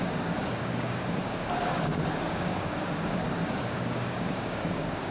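Mercedes-Benz Citaro city bus driving past, a steady diesel engine hum with road and wind noise, swelling briefly about two seconds in.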